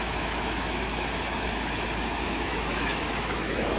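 Muddy floodwater rushing along a flooded street, a steady noise.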